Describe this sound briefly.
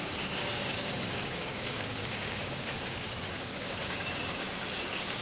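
Double-stack intermodal train's loaded well cars rolling past: a steady rumble and clatter of steel wheels on the rail joints, with a faint high squeal from the wheels.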